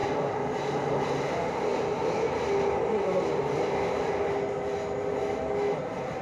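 A metro train running at speed, heard from inside the coach: a steady rumble of wheels on rail with a whine that wavers a little.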